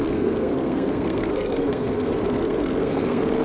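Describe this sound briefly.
Bobby-Car rolling fast down an asphalt road: a loud, steady rumble from its wheels on the road surface, mixed with wind.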